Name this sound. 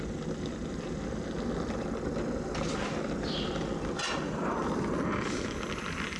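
welding torch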